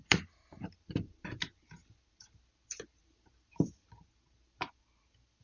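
Scattered sharp clicks and taps, about a dozen, of a plastic pry tool prying an aluminium phone midplate loose from its frame. The loudest come near the start and about four seconds in.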